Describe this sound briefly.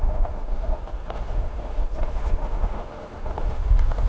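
Wind buffeting the microphone, a heavy low rumble that rises and falls in gusts.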